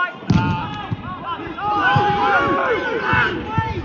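A football kicked with a single sharp thump about half a second in, followed by several players shouting and calling over one another.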